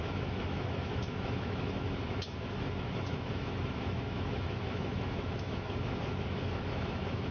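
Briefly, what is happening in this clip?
GE-A class diesel-electric locomotive's diesel engine idling steadily while the locomotive stands.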